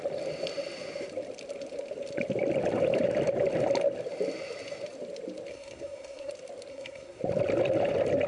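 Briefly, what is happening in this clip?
Scuba diver breathing through a regulator underwater.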